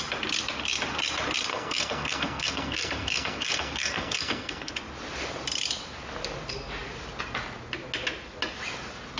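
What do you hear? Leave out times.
Hand ratchet wrench clicking as the bolts of a car's rear engine mount are undone: quick, even runs of clicks broken by short pauses while the ratchet is reset on the bolts.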